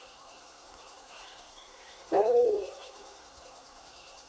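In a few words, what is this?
pigeon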